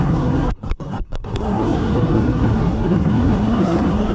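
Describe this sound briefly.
Loud, steady rumble of a ride through a narrow street on a motorised two-wheeler, with wind buffeting the microphone. The sound cuts out briefly several times.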